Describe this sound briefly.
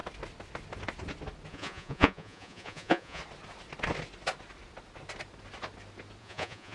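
Household handling noises: irregular clicks and knocks of footsteps on a tiled floor and of a refrigerator door and its contents being handled.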